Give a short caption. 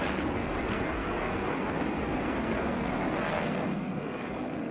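F-22 Raptor fighter jet flying a display manoeuvre.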